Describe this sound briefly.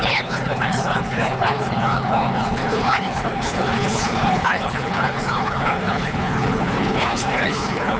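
School bus running on the road, heard from inside the cabin as a steady low hum, with passengers chattering over it.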